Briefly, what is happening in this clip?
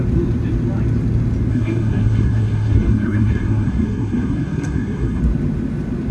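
Boeing 737-900 cabin noise during the landing rollout.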